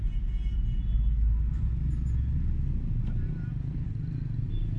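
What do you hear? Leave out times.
Engine rumble and road noise heard from inside a vehicle's cabin as it moves through city traffic.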